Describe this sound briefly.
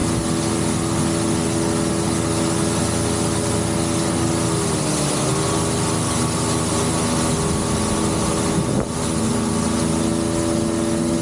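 Outboard motor on a small fishing boat running at speed, a steady engine drone over the rush of water and wind.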